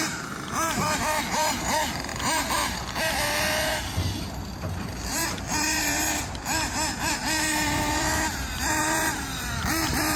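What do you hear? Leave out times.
Kyosho Inferno NEO ST 3.0 RC truggy's nitro engine revving up and down in repeated quick blips, its high whine rising and falling over and over.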